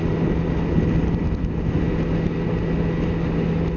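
Suzuki motorcycle's engine running at a steady cruising speed, an even hum with one constant pitch under wind and road noise on the rider's helmet microphone.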